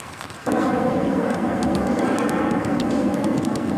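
A steady mechanical drone made of several held tones, starting suddenly less than a second in, with sharp thuds of footballs being kicked over it.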